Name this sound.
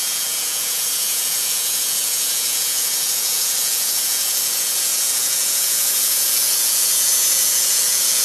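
sawmill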